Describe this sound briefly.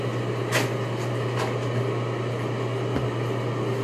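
Someone rummaging through small belongings.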